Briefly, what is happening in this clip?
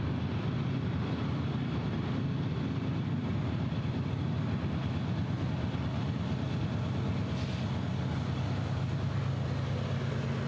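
BNSF GE diesel locomotives pulling a double-stack container train past: a steady, loud, low engine rumble mixed with the running noise of wheels and cars on the rails.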